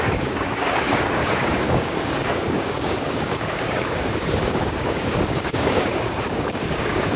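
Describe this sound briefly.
Strong wind buffeting the microphone over the rush and splash of choppy water against the hull of a Laser dinghy sailing fast, heeled in gusty conditions.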